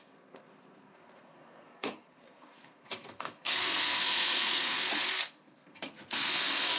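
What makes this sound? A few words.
cordless drill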